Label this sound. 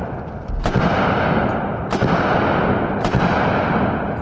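pistol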